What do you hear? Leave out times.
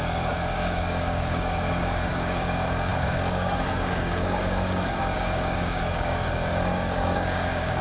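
Yamaha Serow 250's single-cylinder four-stroke engine running steadily as the bike is ridden along a dirt forest track.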